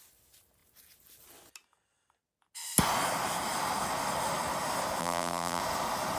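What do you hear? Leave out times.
Handheld soldering torch burning steadily as it heats a copper fitting to sweat a solder joint.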